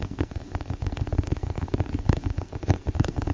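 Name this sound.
tapping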